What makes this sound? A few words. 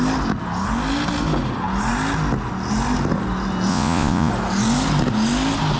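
drift car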